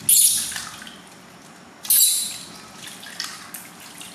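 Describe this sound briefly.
Water splashing and dripping in a stainless steel basin as hands scoop and rub water over a newborn baby monkey, in short irregular bursts.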